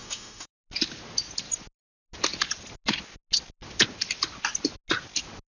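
Computer keyboard keys clicking faintly in quick, irregular runs as someone types, with one sharper click about three and a half seconds in.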